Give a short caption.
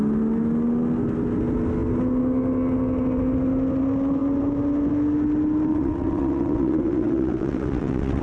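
Triumph Daytona 675R's three-cylinder engine under hard acceleration, heard onboard: its pitch climbs steadily and drops sharply several times as the rider shifts gears, over the rush of wind past the bike.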